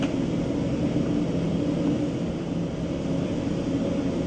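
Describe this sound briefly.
A steady low droning hum.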